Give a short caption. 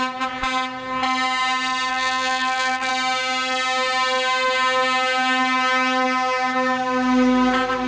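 Truck air horns sounding almost without pause, several steady tones overlapping.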